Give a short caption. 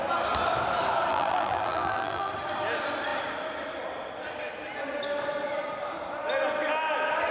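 Basketball being dribbled and bounced on a hardwood gym floor during play, short knocks echoing in a large sports hall, with voices calling out throughout.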